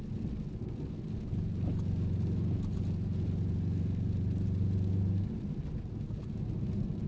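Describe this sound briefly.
Car engine heard from inside the cabin while driving.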